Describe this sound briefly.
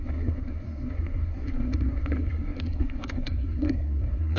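A bicycle rolling along a dirt road, heard through a handlebar-mounted camera: a steady low rumble of tyre and road vibration.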